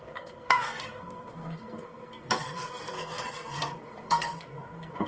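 A metal spoon stirring and scraping around a small enamel saucepan of sauce, with a couple of sharper clinks against the pan about a half and two and a half seconds in.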